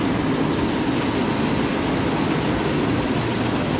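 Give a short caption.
Steady low rumble of street noise, even throughout with no distinct events.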